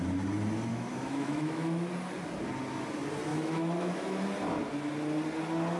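Audi RS3's turbocharged 2.5-litre five-cylinder engine under load on a dyno run, its pitch climbing steadily, then dropping back and climbing again a few times as it shifts up through the gears.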